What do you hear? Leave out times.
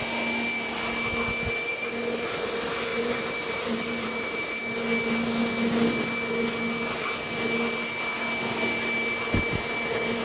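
Electric hand blower running steadily with a high motor whine, blowing dust out of an open desktop computer.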